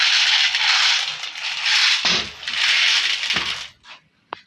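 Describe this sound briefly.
Glass marbles clattering and clicking against each other and a plate in irregular bursts as they spill from a cut net bag and are spread by hand.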